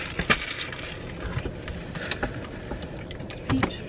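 Low steady rumble inside a car, broken by a few sharp clicks and crinkles of a sandwich's paper wrapper being handled while eating.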